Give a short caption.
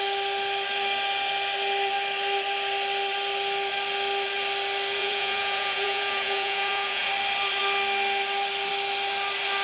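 CNC router spindle running with a steady high whine while its bit routes grooves into a wooden board, with a constant hiss of cutting under the tone.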